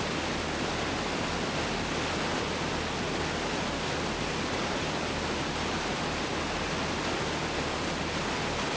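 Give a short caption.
Steady rush of flowing water, unbroken and even.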